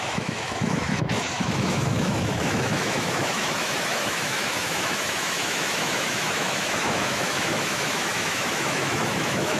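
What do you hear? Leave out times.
Kerala temple vedikettu fireworks barrage: firecrackers going off so densely and close together that the blasts merge into one loud, continuous noise.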